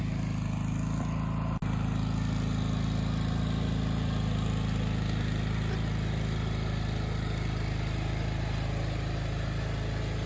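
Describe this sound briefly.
Small lawn tractor engines running. First an old Cub Cadet garden tractor's engine pulls it along a trail.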